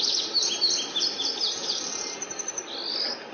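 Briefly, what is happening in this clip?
Songbird singing: two long phrases of rapid, high sweeping notes.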